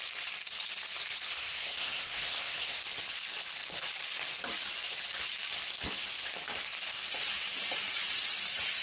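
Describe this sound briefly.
Sliced onions frying in hot oil in a pan.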